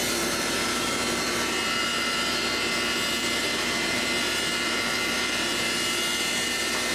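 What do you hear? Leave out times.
Thickness planer running under load as a board feeds through and the cutterhead takes a light cut of about 1/32 inch.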